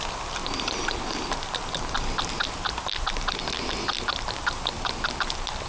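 Deer scent lure squirted from a plastic squeeze bottle onto a scrape, the drops hitting dry leaf litter in a run of irregular sharp ticks and crackles, thickest in the middle.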